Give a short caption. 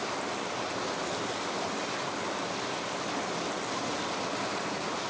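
River rapids: fast water pouring over a rock drop into foaming white water, a loud, steady rush.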